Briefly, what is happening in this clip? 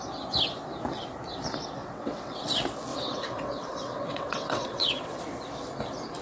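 Small birds chirping on and off, short high calls scattered through a quiet outdoor background.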